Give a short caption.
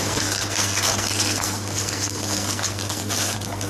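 Paper banknotes crinkling and rustling against a jacket as they are handled and pocketed, in scattered small clicks, over a steady low hum.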